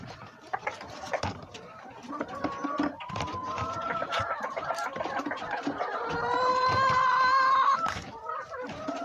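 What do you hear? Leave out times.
Chickens clucking and calling in the coop.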